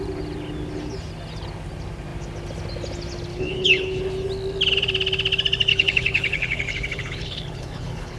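Woodland kingfisher calling: a sharp single note about three and a half seconds in, then a long, rapid trill that slowly falls in pitch, with fainter bird chirps and a steady low drone behind it.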